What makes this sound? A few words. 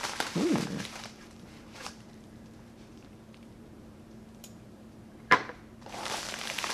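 plastic packaging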